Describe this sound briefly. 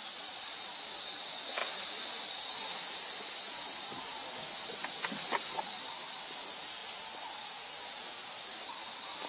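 Steady high-pitched drone of an insect chorus, swelling and easing slightly, with a few faint scattered clicks.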